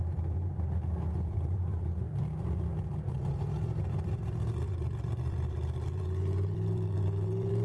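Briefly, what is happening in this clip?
Lifted pickup truck's engine pulling under load as the truck drives through a mud pond.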